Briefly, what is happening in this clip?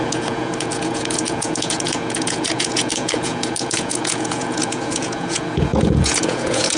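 Scissors snipping through a shiny trading-card booster pack wrapper, with the wrapper crinkling as it is handled.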